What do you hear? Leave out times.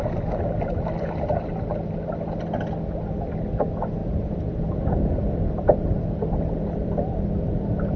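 Water lapping and slapping against the hull of a bass boat, with many small irregular splashes and a low steady hum underneath.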